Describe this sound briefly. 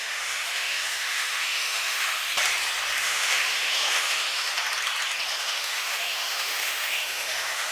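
N-gauge model of a 113 series train in Yokosuka livery running along the track: a steady, hissing rattle of its wheels on the rails.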